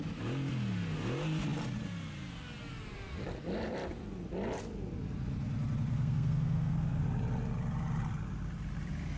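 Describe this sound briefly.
Mercedes-AMG car engine revved in quick blips, its pitch rising and falling again and again, with a few sharp cracks from the exhaust in between.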